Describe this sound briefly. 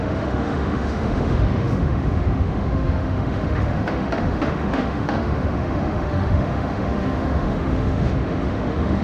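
Steady rumbling outdoor noise of an urban site with a few faint clanks now and then.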